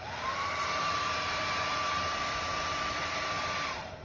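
Compact foldable travel hair dryer switched on: a steady blowing rush with a motor whine that rises in pitch over the first half second as it spins up, then holds steady until the dryer is switched off just before the end.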